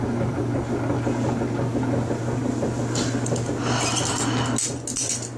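A steady low hum, with rustling and light clattering from about three seconds in and two sharp clicks near the end.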